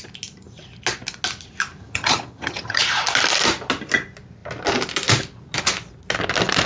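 Scotch tape being peeled off a glass water pitcher in short, irregular scratchy rips, with one longer peel about three seconds in.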